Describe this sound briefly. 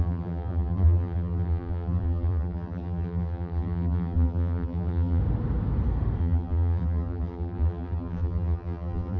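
Steady road and engine noise heard inside the cabin of a moving car, a low, even drone that holds constant throughout.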